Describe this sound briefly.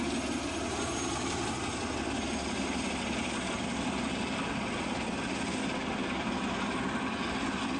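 Class 47 and Class 33 diesel locomotives with Sulzer engines working hard under load as they haul a train away, a loud, steady engine rumble.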